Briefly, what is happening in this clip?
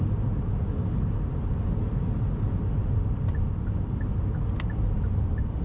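Steady low road rumble of a car driving at speed, heard inside the cabin: tyre and engine noise with no change in pace.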